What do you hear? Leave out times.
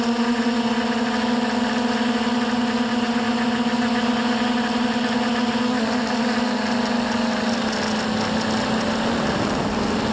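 Electric motors and propellers of a small remote-controlled aircraft, heard from its own onboard camera, buzzing steadily.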